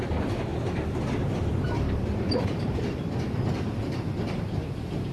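Mine-ride train rolling along its track through a tunnel: a steady low rumble with scattered faint clicks.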